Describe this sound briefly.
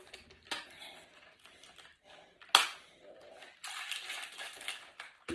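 Handling noises of a plastic drink bottle and a paper card: scattered clicks and rustles.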